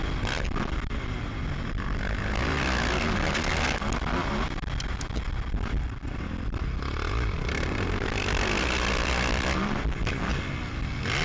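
Motocross bike engine revving hard, its pitch repeatedly rising and falling as the rider accelerates and shifts, over a constant low rumble of wind and dirt on the bike-mounted camera.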